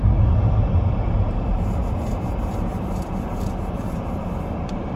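Car road noise heard from inside the cabin: a steady low rumble of tyres and engine that eases off somewhat over the first few seconds.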